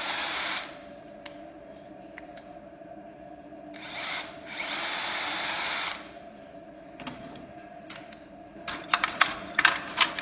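Cordless drill boring holes into the corners of a wooden block. A run of drilling stops about a second in, a short whirr comes near the middle, and then a second run lasts about a second and a half. Scattered small clicks and knocks follow near the end.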